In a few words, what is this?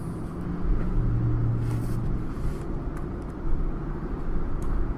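computer keyboard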